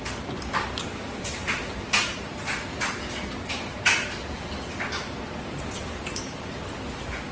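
Close-miked eating of a saucy seafood boil: irregular wet clicks and smacks of chewing and handling food, a few every second.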